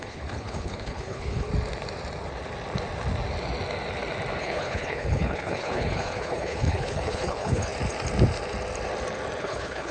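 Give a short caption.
Onewheel electric board rolling over asphalt, its hub motor giving a faint wavering whine.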